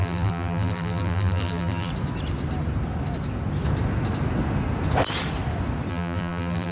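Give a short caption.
Golf driver striking a ball off the tee.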